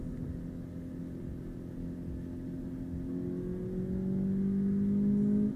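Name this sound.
car engine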